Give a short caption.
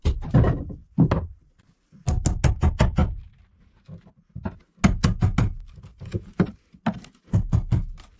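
Repeated knocks and thunks of hand tools striking wooden boat trim, in quick runs of blows with short pauses between them, as the trim is knocked loose.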